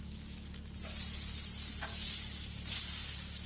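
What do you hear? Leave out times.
Wagyu New York strip steak searing on a hot Blackstone flat-top griddle, held on its edge with tongs, over a steady low hum.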